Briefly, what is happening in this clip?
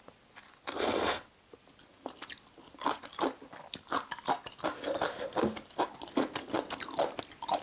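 Close-miked eating of saucy stir-fried instant noodles.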